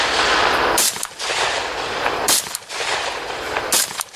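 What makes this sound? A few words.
rifle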